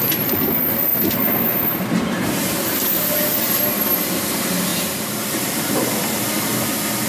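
Water jets of a truck wash spraying a marble truck, a steady hiss heard from inside the cab over the truck's running engine.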